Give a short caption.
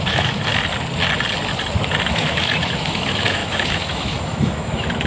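Bicycle riding along a gravel path: a steady low rumble of tyres on the gravel with wind buffeting the microphone.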